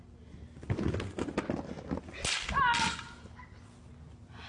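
A quick run of knocks and scuffs, then a single sharp crack about halfway through, the loudest sound, followed at once by a short yelp as a person attempting a stunt with a long pole comes to grief.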